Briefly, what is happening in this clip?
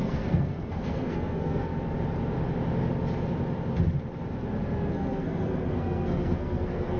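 Isuzu 2PG-LV290N3 city bus's four-cylinder turbodiesel running while the bus drives. The engine's pitch rises and falls several times as it gathers speed and eases off, with a few short knocks.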